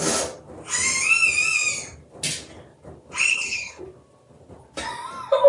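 A boy gasping and giving high-pitched, wavering squeals from the shock of ice-cold water just poured over himself. There is a sharp breath, then a long squeal, a short burst, and another squeal, followed by a lower voice sound near the end.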